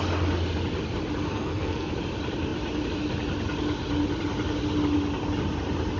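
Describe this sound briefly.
A long freight train of hopper wagons rolling past behind an electric locomotive: a steady rumble of steel wheels on rail.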